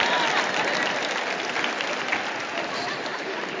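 Audience applauding, the clapping fading away steadily, with a few faint voices in the crowd early on.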